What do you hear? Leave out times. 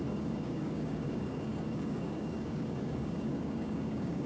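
Steady cabin roar inside an Embraer ERJ-145XR regional jet descending toward landing: rushing airflow and the drone of its two rear-mounted Rolls-Royce AE 3007 turbofans, with a faint steady whine on top.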